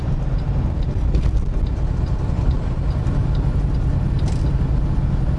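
Semi truck cruising at highway speed, heard from inside the cab: a steady low drone of engine and road noise.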